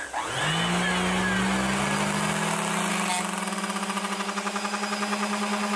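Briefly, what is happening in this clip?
Electric orbital sander switched on.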